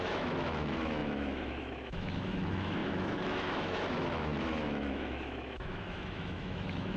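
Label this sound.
airplane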